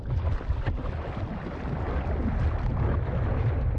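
Seawater splashing and rushing around a surfboard as the surfer drops to the board and paddles, growing a little louder, over a low rumble of wind and water on the microphone.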